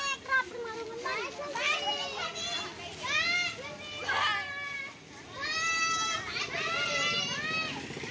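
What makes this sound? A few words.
children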